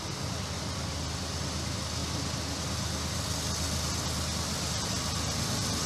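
Diesel freight locomotive engine running under load with a steady low drone, growing slowly louder as the train approaches.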